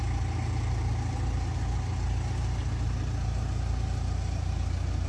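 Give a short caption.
JCB 3DX backhoe loader's diesel engine running steadily at low revs.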